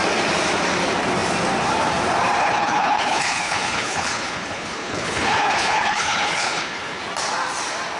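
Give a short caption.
Ice hockey game in an indoor rink: spectators and players talking and shouting over one another, with frequent sharp clacks and thuds of sticks, puck and bodies against the boards and ice. The voices swell in several loud bursts.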